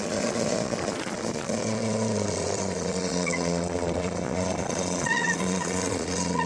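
Toyota Crown sedan doing a burnout, its engine held at high revs that rise and fall while the rear tyres spin and squeal on the tarmac. Short, sharper tyre squeals stand out twice near the end.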